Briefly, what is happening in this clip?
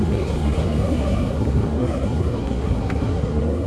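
Road traffic running steadily.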